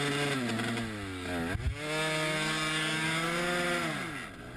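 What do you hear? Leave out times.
Dirt bike engine revved hard at full throttle on a steep dirt hill climb, its pitch rising and falling in several surges.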